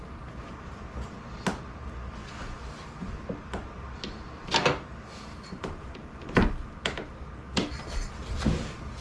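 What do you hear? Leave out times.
Irregular sharp knocks and taps as windshield glass and its rubber seal are handled and worked into the frame.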